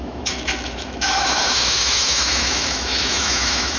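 Baghrir batter hissing as it is ladled onto a hot non-stick frying pan, starting suddenly about a second in and slowly fading. A few light clicks come just before.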